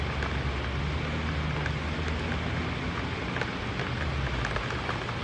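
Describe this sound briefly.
Steady rain and wind noise during a storm.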